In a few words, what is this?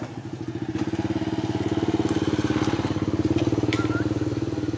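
motorbike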